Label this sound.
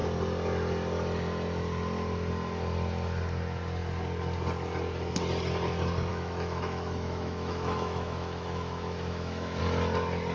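boat engine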